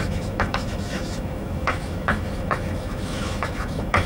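Chalk writing on a chalkboard: faint, irregular taps and short scratches as the chalk strikes and drags across the board, about a dozen light ticks spread unevenly.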